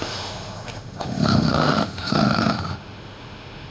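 Two short, rough vocal sounds from a man, about a second apart, over quiet room tone.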